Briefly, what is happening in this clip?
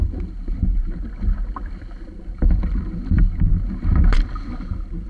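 Water rushing and slapping against the hull of a wooden wa'apa outrigger canoe sailing through choppy sea, an uneven low rumble with wind on the microphone. A few sharp slaps of waves against the hull.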